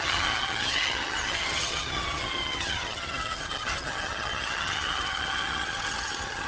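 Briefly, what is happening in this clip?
Brushless electric motor of a ZD Racing 08425 1/8-scale RC buggy whining as it drives, its pitch rising and falling with the throttle, over a steady low rumble.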